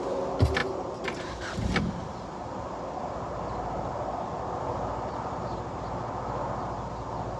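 Clicks and a sharp thump in the cabin, then the 2013 Dodge Journey's engine catches about one and a half seconds in and runs steadily at idle. It is being started for the cam/crank relearn after a new crank sensor was fitted.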